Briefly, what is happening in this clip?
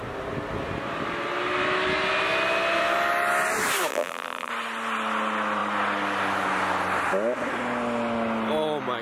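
BMW E46 M3 straight-six with a Top Speed muffler and added resonator, driven hard past in a flyby.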